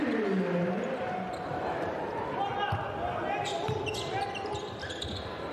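Basketball arena sound in a large hall: a steady crowd murmur with voices calling out and a few sharp ball bounces on the court.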